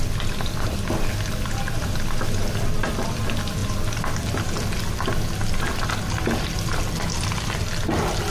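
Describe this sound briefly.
Mutton curry frying faintly in a pan, with a spoon stirring and scraping against the pan in scattered clicks and knocks.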